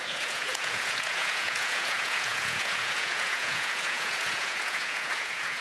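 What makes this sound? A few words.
applause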